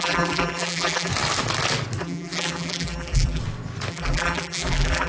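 Crinkly wrapper of a mystery toy ball being torn and pulled open by hand, a dense run of crackling for about two seconds that then thins to scattered crinkles.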